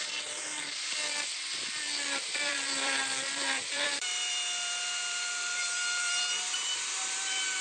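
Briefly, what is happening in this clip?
Angle grinder with a sanding disc running and sanding pine, its whine dipping in pitch as it is pressed into the wood.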